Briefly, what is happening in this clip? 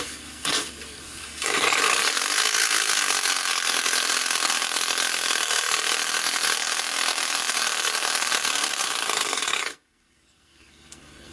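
Two-stroke model aircraft engine: a few sharp clicks as it is flicked over.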